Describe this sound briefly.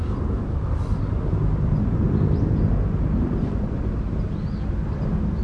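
Steady low rumble of wind buffeting the microphone outdoors, with a few faint high bird chirps now and then.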